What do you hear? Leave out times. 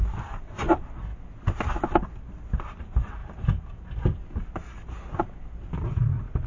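Scattered knocks, clicks and rustling at irregular intervals.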